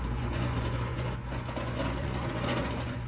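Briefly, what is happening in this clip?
Tractor engine running steadily under load as the tractor plows snow with a front-mounted blade.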